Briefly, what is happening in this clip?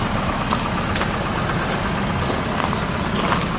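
Slow, uneven footsteps crunching on loose gravel, with a steady low hum underneath.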